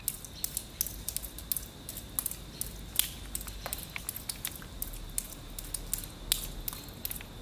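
Footsteps crunching over broken glass and debris: a steady run of sharp, irregular crackles and clicks over a low rumble.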